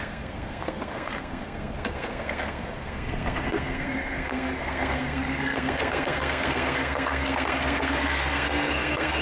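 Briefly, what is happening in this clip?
A ČD CityElefant (class 471) double-deck electric multiple unit approaching.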